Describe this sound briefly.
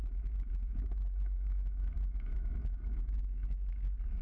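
Wind buffeting the microphone of a bike-mounted camera, with the rumble and rattle of a mountain bike rolling over a leaf-covered dirt trail.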